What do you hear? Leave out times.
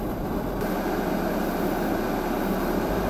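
Steady road and engine noise heard inside a moving car's cabin.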